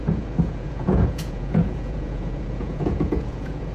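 Hollow plastic knocks and clatters of a drum transfer pump's tube being handled in the neck of a plastic pail. The loudest knock comes about a second in, followed by a sharp click, and a quick cluster of smaller taps comes near the three-second mark.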